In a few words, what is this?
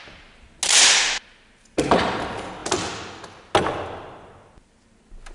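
whip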